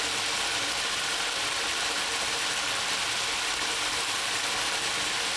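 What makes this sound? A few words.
frying food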